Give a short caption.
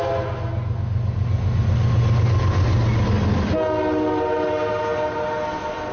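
Horn of a CSX GE ES40DC locomotive sounding a long blast as the train approaches.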